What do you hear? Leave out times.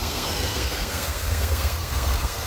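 Steady rushing spray of a cable-towed wakeboard cutting through the water, over a continuous low rumble.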